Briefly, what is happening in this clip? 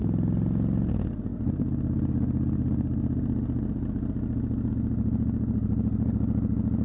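Triumph Scrambler 1200 XC's parallel-twin engine running under way at low speed. Its pitch rises as it pulls and drops as the throttle closes, and this repeats several times.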